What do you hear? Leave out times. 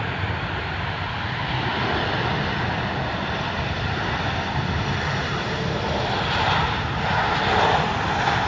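Jet roar from an Airbus A321's CFM56 engines during the landing roll, just after touchdown.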